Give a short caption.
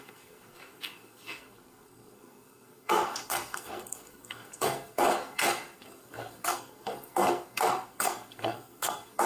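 Perforated metal ladle stirring cashews in ghee in a metal kadai, clinking and scraping against the pan.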